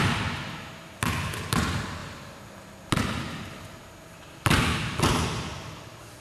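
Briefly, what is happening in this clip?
A basketball bouncing on a hardwood gym floor.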